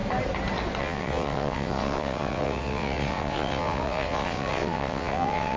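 Distant shouting and chatter from players and spectators, with a long drawn-out call near the end, over a steady wind rumble on the microphone.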